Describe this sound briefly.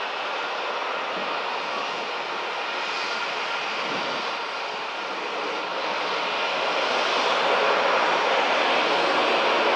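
Jet engines of an Airbus A320 airliner landing and rolling out on the runway.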